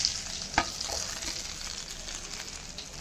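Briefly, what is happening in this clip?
Pomfret frying in hot oil in a nonstick pan.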